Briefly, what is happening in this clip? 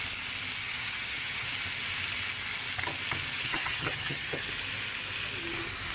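Sliced onions, tomatoes and chillies sizzling as they fry in a metal wok, a steady hiss. A metal spatula stirs them now and then, with a few light scrapes against the pan.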